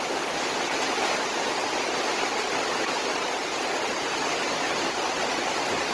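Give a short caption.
Steady rushing hiss from a gas stove burner heating a wide pan.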